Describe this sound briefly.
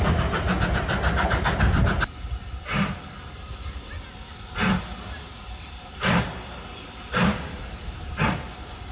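Steam train working past.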